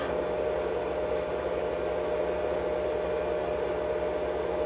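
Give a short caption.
Steady machine hum with a constant whine, typical of a welding machine switched on and idling with its cooling fan running, no arc struck.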